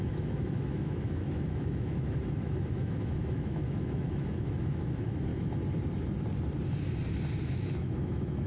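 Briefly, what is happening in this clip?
Steady low rumble inside the cabin of a Boeing 787-8 Dreamliner on final approach, the engine and airflow noise heard from a window seat over the wing.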